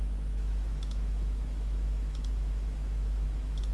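Three faint computer mouse clicks, each a quick press and release, about a second and a half apart, over a steady low electrical hum.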